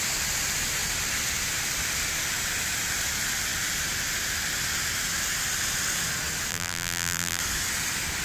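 Steady rush of a shallow mountain river running over rocks.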